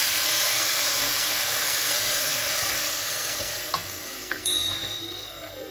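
Hot fried vegetables and bacon sizzling loudly in a pot as water is poured in, the hiss slowly dying down as the water cools the pan. A wooden spoon stirs, with two sharp knocks against the pot about three and a half and four and a half seconds in.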